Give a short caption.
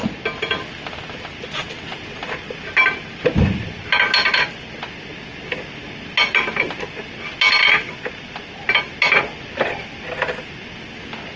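Irregular metal clinks and knocks as a stuck alternator is worked loose and pulled from its mounting brackets.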